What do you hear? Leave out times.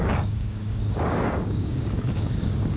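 Heavy wind buffeting on an action camera's microphone, mixed with the rushing hiss of a single water ski cutting across the water at towing speed. The rush swells and dips as the ski carves across the wake and throws spray.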